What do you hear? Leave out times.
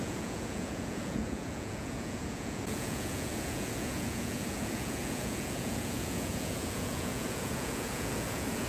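The steady, loud rush of water pouring over the cascades of Iguazu Falls.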